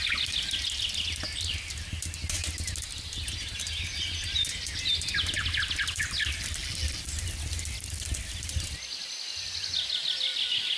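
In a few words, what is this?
campfire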